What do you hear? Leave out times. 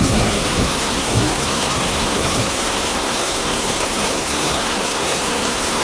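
Background rain-and-thunder soundscape: steady rain.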